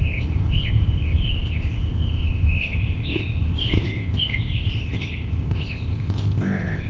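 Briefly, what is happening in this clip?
Birds singing: a steady run of short, varied chirping phrases over a low steady rumble.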